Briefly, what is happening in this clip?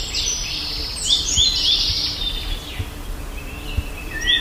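Outdoor nature ambience.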